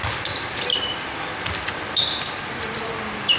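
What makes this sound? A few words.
basketball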